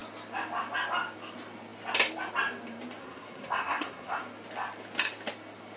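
A dog barking in short repeated calls, with two sharp clicks about two and five seconds in, over a steady low hum.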